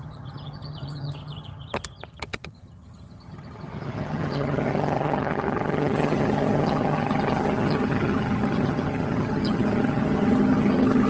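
Helicopter flying nearby: a steady pitched drone that swells in about four seconds in and then holds.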